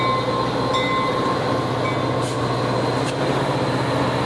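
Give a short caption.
Metra F40PH diesel locomotive passing close.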